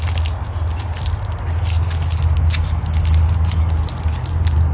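Plastic wrap crinkling and rustling in irregular short crackles as it is wrapped around the soil ball of an air layer on a fruit-tree branch. A steady low hum runs underneath.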